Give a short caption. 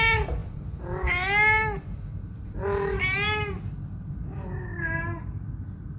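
Ginger Persian cat meowing over and over.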